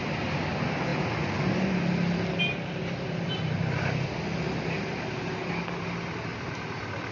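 Old Mitsubishi 'umplung' truck's engine revved through its exhaust: the pitch climbs about one and a half seconds in, holds, then drops back toward idle near the end.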